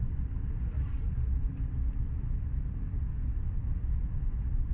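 Steady low rumble of a moving train, heard from on board, with a few faint ticks.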